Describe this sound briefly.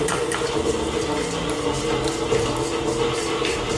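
Electric stand mixer running steadily at medium speed, beating butter and sugar in a stainless bowl.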